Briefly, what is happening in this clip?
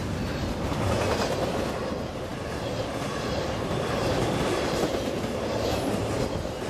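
A deep diesel drone grows louder as a freight train approaches.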